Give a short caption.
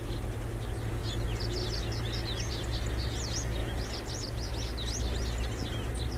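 Many small birds chirping, short high calls in quick succession, over a low steady hum.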